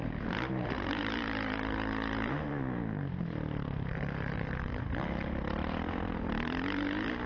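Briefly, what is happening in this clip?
Dirt bike engine heard from the rider's helmet, revving up and falling off over and over as the throttle opens and closes and the gears change around the track.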